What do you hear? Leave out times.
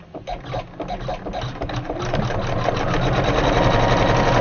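Computerized embroidery machine stitching a tack-down line that fastens petal fabric over a hexagon outline. It starts with separate, slower needle strokes.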